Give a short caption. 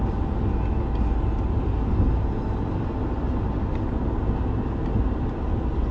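Steady road and engine noise heard inside a car's cabin at freeway speed: a low, even rumble of tyres on pavement, with a few brief soft bumps.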